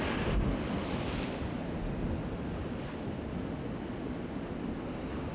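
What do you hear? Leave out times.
Sea surf washing against the rocks of a cliff shore, with wind buffeting the microphone.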